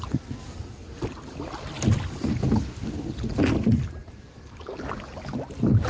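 A rowboat being rowed: the oars dip and pull through the lake water about every two seconds, with wind buffeting the microphone. There is a short knock at the very start.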